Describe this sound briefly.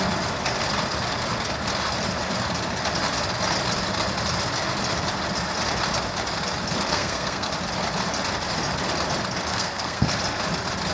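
A large motorized steel roll-up door rolling open. It gives a steady mechanical noise that starts suddenly.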